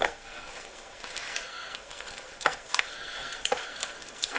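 Scattered light clicks and taps at irregular spacing as cooked chicken is pulled off the bone and shredded in a plastic tub.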